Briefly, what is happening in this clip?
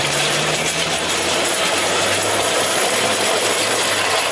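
Engine hoist with a Nissan VQ V6 hanging from its chain, rolled over pavement: a steady, gritty metallic rattle from the casters and chain.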